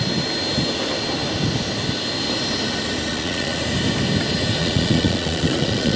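Freight train of tank cars and boxcars rolling past, with the steady noise of steel wheels on rail. Low swells of rumble come in partway through.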